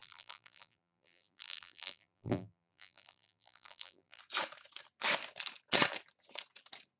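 Football trading card pack wrapper being cut and torn open, crinkling in the hands, with the cards inside sliding out, and a single knock about two seconds in.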